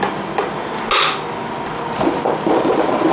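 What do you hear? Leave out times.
Paintballs poured out of a paintball loader into a cardboard box.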